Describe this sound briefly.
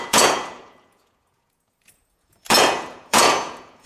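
Quick gunshots from a revolver and long guns, each with the ring of a steel target being struck. The shots come in three strings with short pauses between them, the first string the longest.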